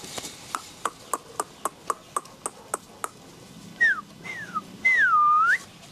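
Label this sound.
tongue clicks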